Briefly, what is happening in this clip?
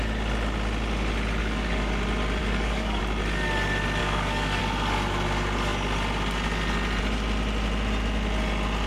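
TYM T413 sub-compact tractor's diesel engine running steadily close by.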